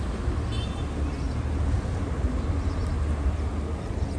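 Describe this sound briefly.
Steady low rumble of road traffic.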